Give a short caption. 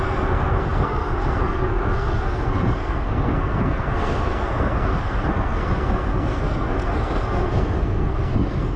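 Steady wind rush over the microphone and bicycle tyre hum on asphalt during a fast road ride.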